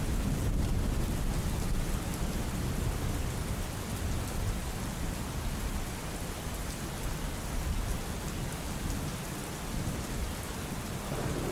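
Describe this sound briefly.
Heavy rain falling steadily through a thunderstorm, with thunder.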